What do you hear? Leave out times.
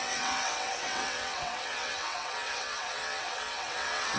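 Wahl professional electric pet clippers running with a steady buzz while clipping a Persian cat's coat.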